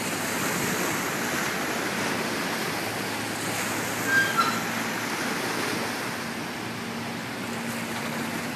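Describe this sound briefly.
Steady rushing and churning of river water stirred up by a Rhine passenger ship manoeuvring alongside its landing pontoon, with wind buffeting the microphone.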